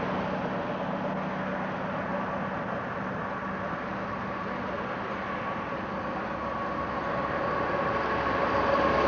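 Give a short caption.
Vehicles passing on the road.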